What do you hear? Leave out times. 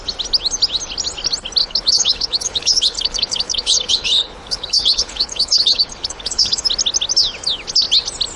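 European goldfinches, adults and fledglings, twittering in fast runs of high chirps.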